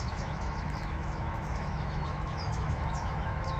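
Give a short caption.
Outdoor ambience of many small birds chirping over a steady low rumble.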